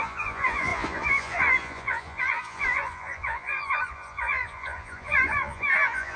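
A pack of deer hounds baying together while running a deer: many overlapping short calls throughout, with no pause.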